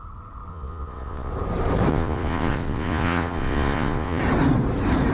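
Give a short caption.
Electric locomotive of DB class E10 hauling TEE passenger coaches.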